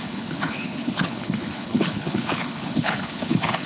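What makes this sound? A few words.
horse hooves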